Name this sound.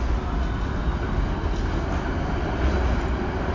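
tram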